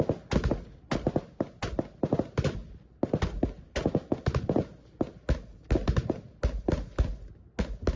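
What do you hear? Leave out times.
Several assault rifles firing rapid single shots and short strings that overlap one another, with brief pauses a few times.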